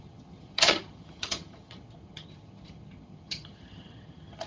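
A handful of short sharp clicks and taps, the loudest about a second in: a USB cable's plug handled against the desk and pushed into a laptop's USB port.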